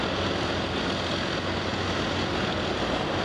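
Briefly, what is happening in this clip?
Diesel engines of heavy hydraulic excavators, including a Cat 345CL, running steadily under working load, heard as a continuous even machinery din with a faint steady hum.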